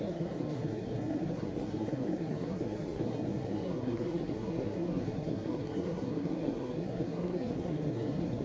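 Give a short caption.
Steady airliner cabin noise of the engines and rushing air, heard from inside the cabin during the descent to land.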